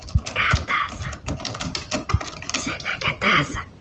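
A cat's claws scratching and raking a sisal-rope scratching post in quick, irregular scrapes and clicks, with a few dull knocks.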